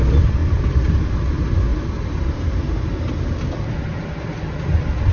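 Low, uneven rumble of a cargo van driving on the road.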